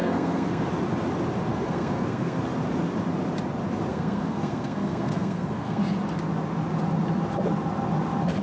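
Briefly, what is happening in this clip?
The Jeep Grand Cherokee Trackhawk's supercharged 6.2-litre Hemi V8, heard from inside the cabin, accelerating hard to pass.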